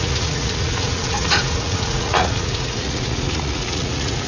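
Onions and jalapeños frying in olive oil in a skillet, a steady sizzle as they cook down, with two brief knocks about one and a half and two and a half seconds in.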